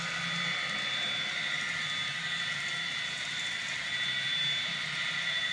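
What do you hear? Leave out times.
Sound decoder of an Intermountain N scale Burlington Northern SD40-2 playing its EMD diesel engine sound through the model's small speaker as the locomotive runs.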